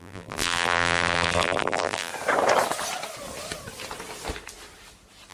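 Air rushing out of a Realtopdo ultralight camping mattress through its opened deflation valve. A sudden loud hiss starts about half a second in and fades away over the next few seconds.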